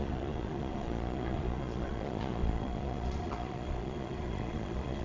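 New York City Subway train running along the station track, a steady rumble with a faint whine partway through and a couple of sharp clicks.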